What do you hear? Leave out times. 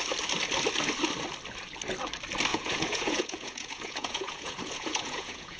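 Water splashing and sloshing in plastic tubs as Jack Russell terrier puppies paddle and thrash about in them, in uneven surges.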